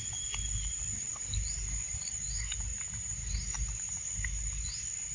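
Macaques chewing and smacking on papaya flesh: many small wet clicks over irregular low thumps and rumble. A steady high insect drone and a few short rising bird chirps sound behind.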